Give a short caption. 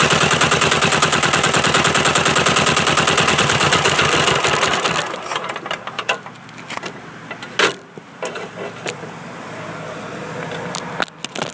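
Intercooled turbo diesel motorcycle engine running under way, a rapid even knocking of firing strokes mixed with wind rush.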